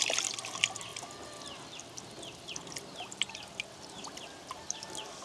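Birds chirping over and over in short, quick notes, with a brief rush of water right at the start as a plastic bag of wet gold concentrate is squeezed out into a basin.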